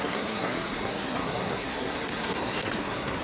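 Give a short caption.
Ride-on 5-inch gauge battery-electric model tram rolling along its track.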